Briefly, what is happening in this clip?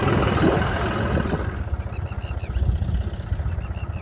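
A tractor's diesel engine running as the tractor drives over a tilled field.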